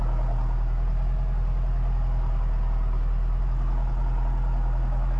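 Valtra tractor's diesel engine running steadily, a deep even drone with no change in pitch.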